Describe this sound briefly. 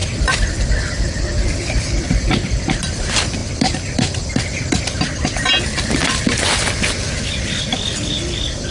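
Large knife cutting and tapping bamboo sticks.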